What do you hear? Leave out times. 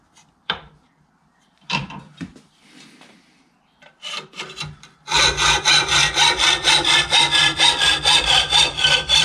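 Hacksaw cutting a thin metal strip clamped in a bench vise, with steady back-and-forth strokes.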